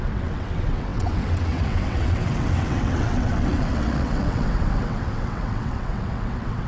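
Steady noise of expressway traffic running alongside, with a low rumble, mixed with wind on the microphone of a moving bike.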